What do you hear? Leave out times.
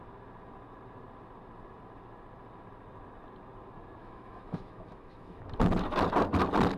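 Car traffic-camera audio: steady road and engine noise.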